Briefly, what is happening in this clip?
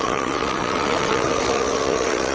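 A motor vehicle's engine running steadily while travelling along a road, with road and wind noise, making an even, unbroken hum.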